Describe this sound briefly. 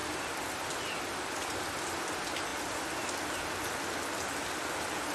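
Heavy rain falling steadily.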